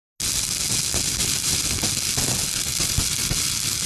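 Stick welding arc burning a 7018 electrode overhead: a steady sizzling hiss full of small crackles that cuts in suddenly about half a second in.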